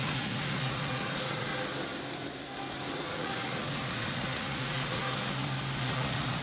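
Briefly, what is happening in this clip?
John Deere 2038R compact tractor's three-cylinder diesel engine running steadily with a low hum as the tractor drives over the gravel.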